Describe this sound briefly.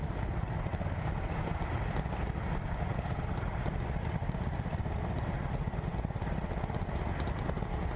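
Steady engine and road rumble of a car driving slowly behind a group of motor scooters, picked up by a camera mounted on the car's hood.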